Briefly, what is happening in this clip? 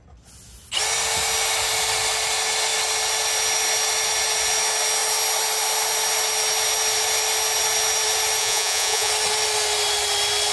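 Milwaukee cordless drill on first speed driving an Irwin cobalt step drill bit through 4 mm steel channel: a steady motor whine with the bit cutting steel.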